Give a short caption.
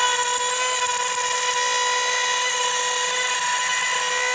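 Compact trim router running at high speed, cutting into plywood: a steady high whine in two long stretches.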